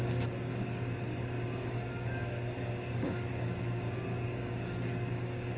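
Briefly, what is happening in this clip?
Steady low hum of a running motor.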